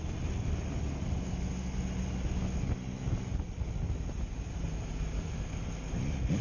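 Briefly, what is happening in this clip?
Yamaha MT-09's three-cylinder engine under way, its pitch climbing through the revs and dropping back at each gear change.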